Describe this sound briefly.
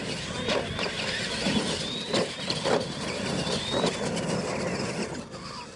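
Radio-controlled monster trucks racing on a dirt track: their motors and gears whine, rising and falling as the drivers work the throttle, with scattered knocks and thumps as the trucks hit and land off the dirt jumps.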